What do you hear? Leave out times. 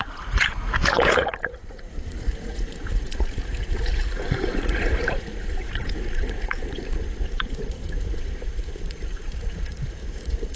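Sea water sloshing and splashing around an action camera at the surface.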